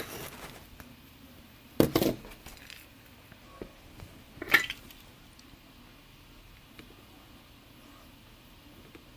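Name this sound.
hand tools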